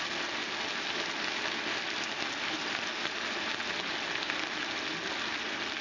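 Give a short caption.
Chicken, carrot and onion stir fry sizzling steadily in a hot frying pan as a soy-based sauce is poured in and cooks down.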